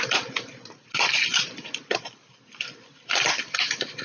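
Plastic packet of bath soak crinkling and crackling in the hands in several short bursts as it is worked open.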